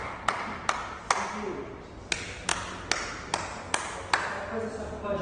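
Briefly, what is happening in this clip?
Several people practising hand claps with stretched, pressed fingers, in irregular overlapping runs with a couple of short pauses. Many of the claps have a bright, ringing pitch.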